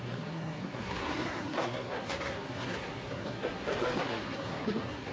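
Hot broth sloshing and splashing in a large pot as it is stirred and poured through a strainer, over steady kitchen noise, with a few sharp knocks.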